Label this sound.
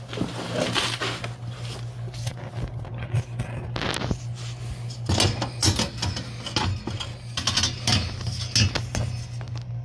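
sheet metal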